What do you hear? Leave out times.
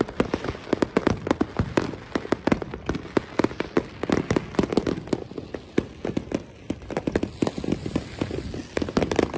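Many fireworks going off at once.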